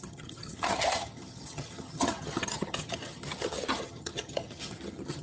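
Paper and cardboard packaging being handled and opened: scattered short rustles, crinkles and light clicks, the loudest right at the start and about half a second in.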